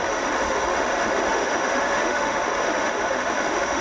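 Jeweller's torch flame blowing with a steady hiss as it heats a silver strip for soldering.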